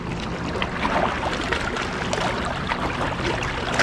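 Choppy lake water lapping and splashing against a rocky shoreline, a steady wash with scattered small splashes, over a faint low rumble.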